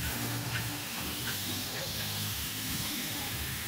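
Garden hose spray nozzle hissing steadily as water sprays out, with a low steady hum underneath.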